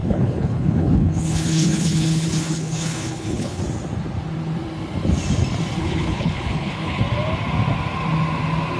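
Sydney Trains Waratah B-set electric train pulling into the platform, with a steady low electrical hum from its traction equipment. Bursts of hiss come about one and a half and five and a half seconds in, and a thin whine slides in pitch near the end.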